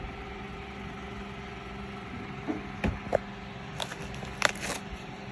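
Clear plastic medal sleeves being handled: a few short crinkles and light clicks in the second half, the sharpest near the end, over a steady low hum.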